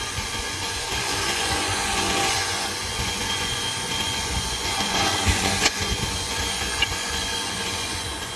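Bench drill press running with a steady motor hum as its bit bores holes through a flat wooden blank, the cutting noise swelling and easing as each hole is drilled.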